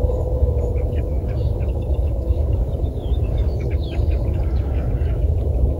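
Scattered faint bird chirps and short whistled calls over a low, steady rumble.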